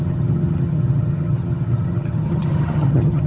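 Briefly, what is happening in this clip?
BMW M3 engine running at a steady cruise with road noise, heard from inside the car.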